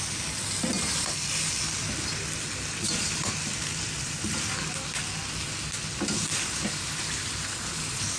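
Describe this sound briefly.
Pork chunks sizzling steadily in their own rendered fat in a steel wok.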